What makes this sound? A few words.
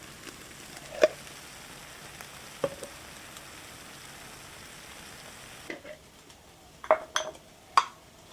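frying food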